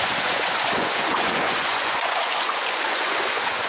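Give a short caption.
Water rushing over a shallow, rocky river rapid, heard from a kayak riding down it, with a sharp knock now and then.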